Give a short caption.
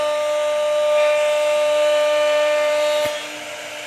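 CNC router spindle whining steadily at a high pitch as its bit carves a relief pattern into wood.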